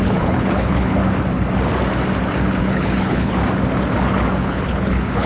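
A ship's diesel engine droning steadily with a constant low hum, over a haze of wind and water noise.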